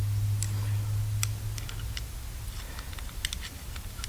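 Scattered light metallic clicks and ticks from handling a billet oil pump and its gears, with a pump oil can being worked onto the drive gear near the end. A low steady hum sounds under the clicks for the first second and a half or so, then fades.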